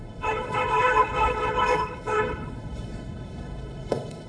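Vehicle horn honking: one long steady honk of nearly two seconds, then a short second honk. A light knock follows about a second and a half later.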